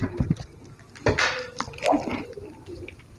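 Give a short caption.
Chili sambal squeezed out of a small plastic bag onto rice: soft wet squishing and plastic handling noises.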